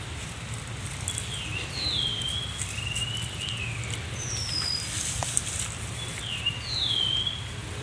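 Several short whistled bird calls, most sliding down in pitch, over a faint low steady hum.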